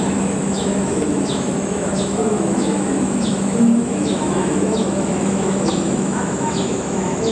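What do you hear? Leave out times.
Summer cicadas: a steady high-pitched drone.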